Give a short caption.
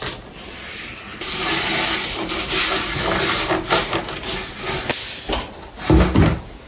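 Hands working paper and gummed tape on wooden art panels: palms rubbing the paper flat and pressing the tape along the edges, with several knocks and thumps as the wooden panels are handled and set down.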